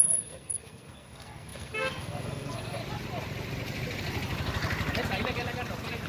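Street noise with people's voices as a group walks along a road, with a short vehicle horn toot about two seconds in. There is a brief loud burst of noise at the very start.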